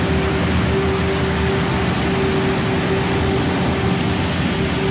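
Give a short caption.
Automatic tunnel car wash running: spinning brushes scrubbing a pickup truck, with water spraying and a steady machinery hum.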